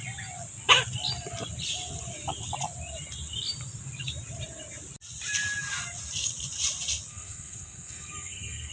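Free-range chickens foraging in dry straw: short soft clucks and a couple of sharp clicks, with other birds calling and a steady high-pitched whine behind. The sound cuts out for an instant a little past halfway.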